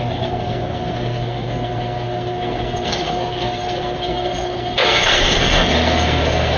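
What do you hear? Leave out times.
An electric garage door opener's motor runs with a steady hum.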